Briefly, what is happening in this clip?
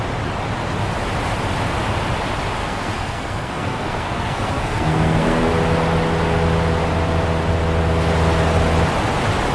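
Ocean waves washing in and drawing back in slow swells.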